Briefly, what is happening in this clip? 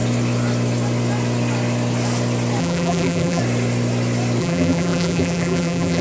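Steady electric hum of running aquarium pumps, with faint bubbling water from the tank's filtration.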